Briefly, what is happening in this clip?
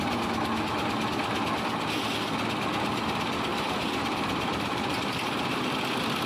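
Engine-driven lift concrete mixer running steadily, a continuous mechanical drone with a few light clanks.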